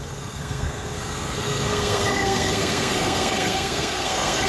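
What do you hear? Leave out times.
Queensland Rail electric multiple-unit train passing close by on the rails.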